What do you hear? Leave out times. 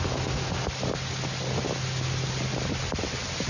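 Wind rumbling on the microphone, with a low steady hum and scattered small knocks.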